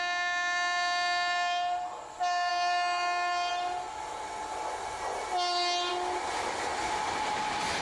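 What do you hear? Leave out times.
Passenger coaches of an express train passing at high speed.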